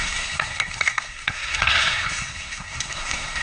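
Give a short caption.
Skis hissing and scraping over packed snow while skiing downhill, with wind rumbling on the camera's microphone.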